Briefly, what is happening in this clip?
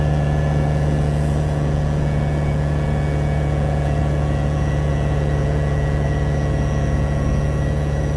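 Kubota BX25D compact tractor's three-cylinder diesel running steadily at high revs, driving a front-mounted snowblower that is throwing snow.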